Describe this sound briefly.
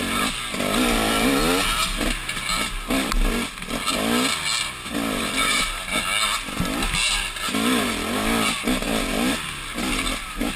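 Dirt bike engine heard from on board, revving up and down over and over as the throttle is worked along a rough trail, with occasional knocks from the bike hitting the ground.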